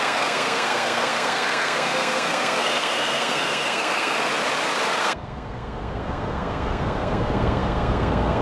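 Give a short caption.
Indoor water park ambience: a steady rush of flowing and splashing water with the echoing din of many voices in a large hall.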